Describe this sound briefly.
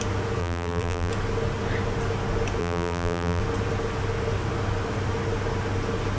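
Steady low mechanical hum, like a fan or motor, with a few faint mouse clicks scattered through it.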